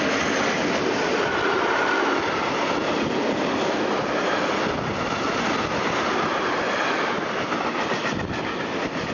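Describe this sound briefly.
A freight train hauled by an SBB Re 4/4 II electric locomotive rolls past close by, a loud steady rush of wheels on rail with clickety-clack over the joints.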